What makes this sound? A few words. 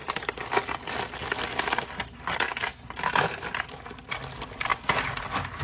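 plastic bag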